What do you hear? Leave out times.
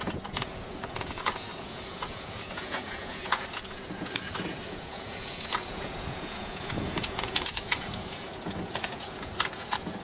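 Metal wire being handled and dragged across a plywood tabletop: scattered clicks, jingles and scrapes.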